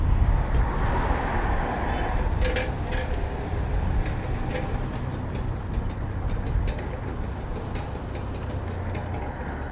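Distant narrow-gauge steam train running along the lakeshore: a steady low rumble that fades gradually as the train moves off.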